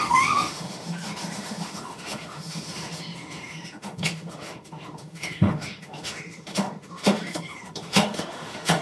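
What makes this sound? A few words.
dog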